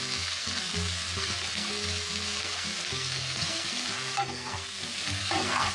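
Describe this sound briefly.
Shell-on shrimp frying in hot oil in a nonstick pan, a steady sizzle.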